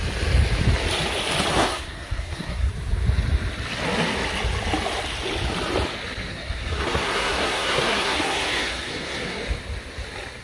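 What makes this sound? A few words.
ocean waves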